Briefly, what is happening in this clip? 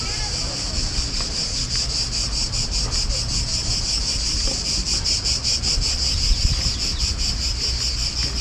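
Steady, high-pitched chorus of insects in the park trees, with a fast pulsing that does not let up.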